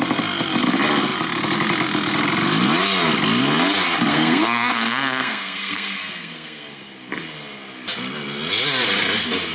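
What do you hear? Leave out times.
2003 Kawasaki KX250 two-stroke dirt bike engine with an FMF Gnarly pipe, ridden with the throttle opened and rolled off again and again, its pitch rising and falling in repeated sweeps.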